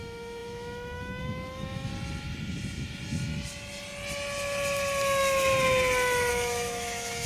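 Electric motor and propeller of a Quickie 500 RC plane whining as it flies past overhead. The whine rises in pitch and grows louder from about halfway through, then drops in pitch and fades as the plane passes.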